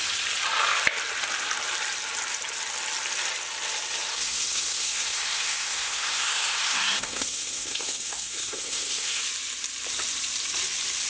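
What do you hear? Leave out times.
Chef's knife cutting a red onion on a wooden cutting board.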